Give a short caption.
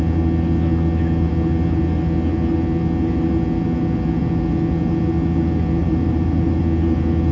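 Steady cabin drone of a Boeing 737-800 in flight, heard from a window seat over the wing: the CFM56-7B turbofans' low, even hum with a few steady tones and no change in level.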